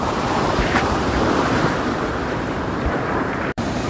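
Ocean surf rushing and splashing close around the phone at the waterline, a steady wash of breaking waves. The sound drops out for an instant near the end.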